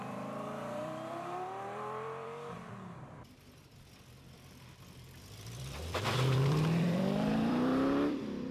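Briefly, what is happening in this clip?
Lamborghini Gallardo Spyder's V10 pulling away: a steady low engine note.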